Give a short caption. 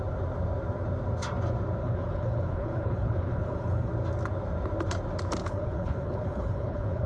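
A fishing boat's engines and machinery running with a steady drone and hum, over rushing noise from the heavy seas.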